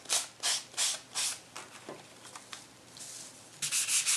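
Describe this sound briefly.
Emery sanding block scraped along the edges of a cardstock card in quick back-and-forth strokes, coming in several short runs with pauses between them, distressing the paper edges.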